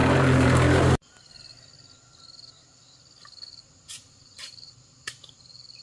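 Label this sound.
engine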